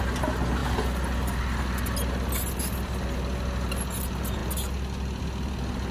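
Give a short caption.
Heavy diesel earthmoving machinery running steadily, with scattered short metallic knocks and clanks.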